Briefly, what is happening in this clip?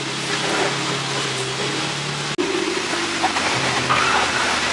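Ferrari V8 sports cars and other cars rolling slowly past at low speed, engines running with light blips of the throttle.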